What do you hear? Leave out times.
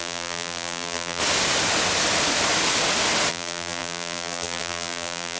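St Nectan's Glen waterfall pouring into its plunge pool, heard from right at its base: a loud, steady rush of falling water.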